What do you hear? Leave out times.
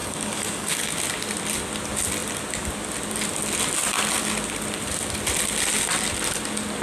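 Papadum crackers being broken by hand.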